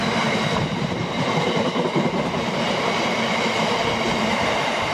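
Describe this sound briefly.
Container wagons of a fast freight train rolling past on the rails, a dense steady clatter and rumble of wheels with a ringing hum.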